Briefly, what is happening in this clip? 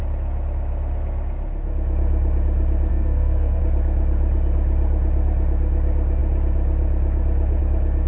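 Narrowboat's diesel engine running steadily at cruising speed, a low, even drone.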